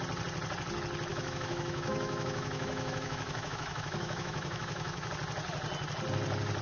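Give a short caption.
Loncin 125 motorcycle's single-cylinder four-stroke engine idling steadily.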